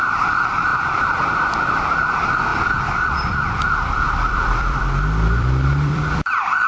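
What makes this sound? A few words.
siren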